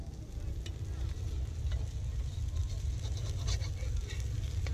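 Savory crepe batter sizzling in a hot wok, with a metal spatula scraping and tapping against the wok several times as it loosens the crepe's crisp edge, over a low steady rumble.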